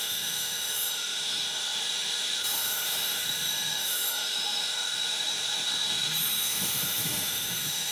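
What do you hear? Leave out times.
Table saw running with a steady high whine, its blade cutting a row of shallow kerfs into a pine board.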